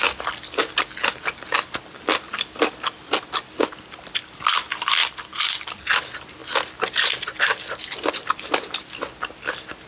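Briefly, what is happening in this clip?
Close-miked chewing and crunching of spicy papaya salad with rice noodles and raw vegetables, in irregular bites with small wet mouth clicks.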